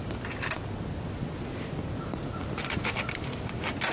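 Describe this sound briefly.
Aluminium foil crinkling and small clicks as hands handle a foil-wrapped soda-can alcohol stove.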